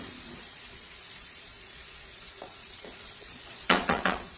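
Steak frying in a pan with a steady sizzle. About three and a half seconds in, a spoon knocks sharply three times against the pan.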